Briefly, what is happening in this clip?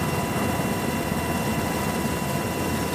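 Helicopter turbine engines and rotor running steadily: a constant rushing noise with a steady whine.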